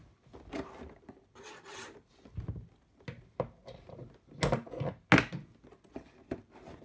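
Cardboard toy box being cut and opened by hand: scraping, rubbing and rasping of cardboard, with a sharp click at the start and two louder rasping strokes about four and a half seconds in.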